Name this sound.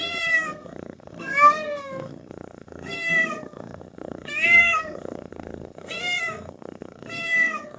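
cat, pigs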